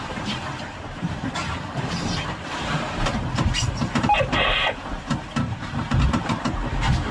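Uneven low rumble of wind and sea aboard a small outrigger fishing boat, with scattered knocks and clicks of gear handled on the wooden deck, clustered near the end. A short voice cuts in about halfway through.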